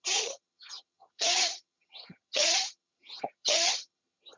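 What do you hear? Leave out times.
A person doing a rhythmic forceful-breathing pranayama.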